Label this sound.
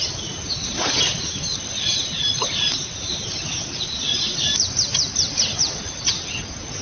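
insects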